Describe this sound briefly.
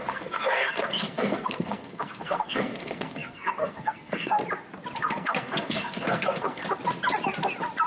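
A crowd of broiler chickens, heavy 3 kg birds, clucking and calling in a cage.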